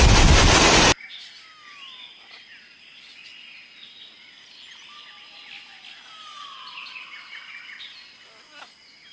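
A loud rushing noise that cuts off suddenly about half a second in. It gives way to faint birdsong, several short chirping and gliding calls, over a steady thin high-pitched tone.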